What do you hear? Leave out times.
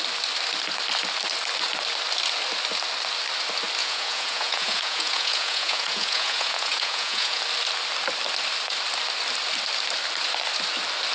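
Steady rain.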